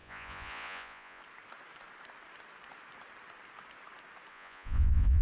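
Audience applauding, swelling about half a second in and then settling to a steadier, quieter clapping. Near the end a deep rumbling soundtrack starts suddenly.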